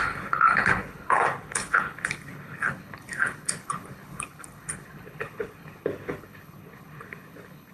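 A person bites into food held in a foil wrapper, close to the microphone, then chews with the mouth open. One loud bite comes first, followed by chewing about twice a second that grows fainter and stops a little before the end.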